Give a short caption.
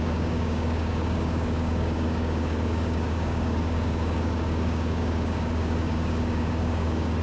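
Taylorcraft BC12D-85's Continental C-85 four-cylinder engine and propeller droning steadily at cruise power, heard from inside the cabin.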